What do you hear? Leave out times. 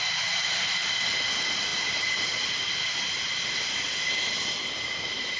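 F-15 fighter's twin Pratt & Whitney F100 turbofans running at low power as the jet taxis: a steady high jet whine over a broad rush.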